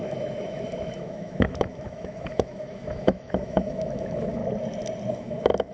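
Muffled underwater noise heard through a camera's underwater housing during a scuba dive: a steady hum with several sharp knocks as the housing is handled against the diver's gear, and a short rattle of bubbles about five and a half seconds in.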